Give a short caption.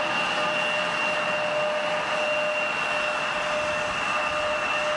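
Boeing 787's turbofan engines at taxi power, a steady high whine and a lower hum over a loud rushing noise.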